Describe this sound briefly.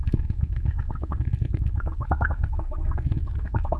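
Bowhead whale call.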